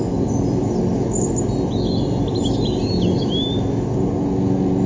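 Small birds chirping, with a quick run of short calls in the middle, over a steady low background rumble.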